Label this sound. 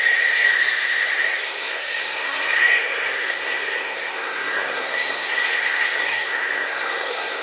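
hair clippers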